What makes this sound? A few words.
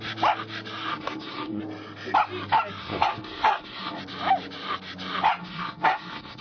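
dog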